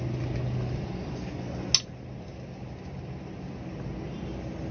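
Car engine and road noise heard inside the cabin, a steady low hum, with one sharp click about two seconds in.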